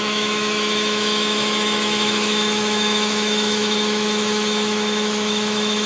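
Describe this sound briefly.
Align T-Rex 700 radio-controlled helicopter with a gasoline two-stroke engine running steadily as it lifts off and hovers low, the engine and rotor holding a nearly constant pitch.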